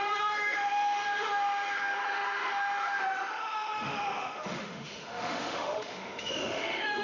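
A long drawn-out shout held on one pitch for about three and a half seconds, then rougher shouting and a second shorter, wavering yell near the end.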